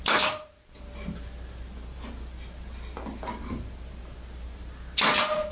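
Pneumatic brad nailer firing twice, about five seconds apart, each shot a sharp crack with a short ring, driving brads into old pine boards.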